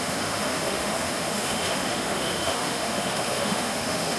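Floodwater pouring over a reservoir's spillway in a steady, heavy rush.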